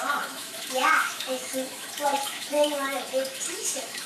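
Girls' voices talking on a television programme, picked up through the room over a steady hiss.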